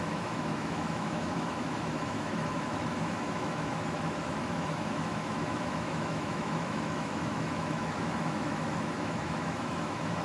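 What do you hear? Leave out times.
Steady machine hum of a running motor-driven appliance or fan, even and unchanging.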